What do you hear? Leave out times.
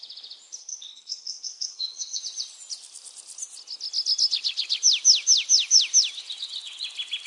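Birds singing.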